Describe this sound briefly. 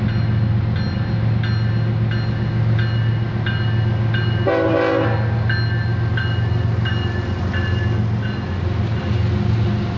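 A diesel locomotive engine running loud and steady.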